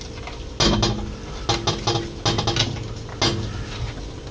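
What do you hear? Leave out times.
3D-printed plastic parts and alignment dowels clicking and knocking as they are handled and fitted together. The knocks are irregular.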